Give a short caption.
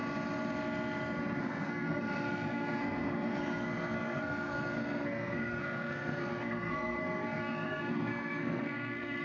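CNC router running while its spindle and end mill cut out clear thermoformed plastic trays: a steady machine whine made of several held tones.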